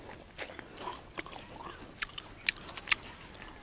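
Someone close to the microphone biting into and chewing fresh fruit: faint mouth sounds broken by about five sharp, crisp clicks.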